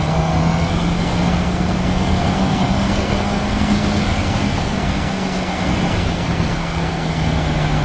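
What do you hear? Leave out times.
Motorcycle engine under way.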